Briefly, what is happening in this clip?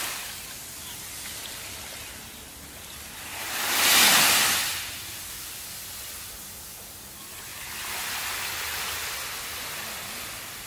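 Small waves breaking and washing up a sandy beach, rising and falling in swells.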